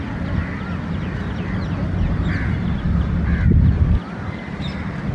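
Crows cawing several times over the low rumble of an electric locomotive and train approaching slowly, with a heavy thump about three seconds in.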